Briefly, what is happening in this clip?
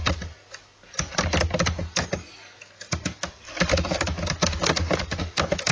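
Typing on a computer keyboard.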